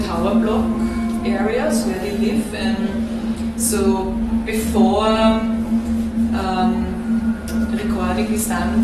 neoscenes: Manu speaking at Digitally Yours
Turku, Finland, April 2007